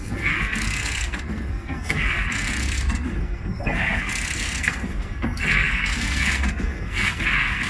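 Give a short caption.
Hexagonal wire mesh weaving machine running.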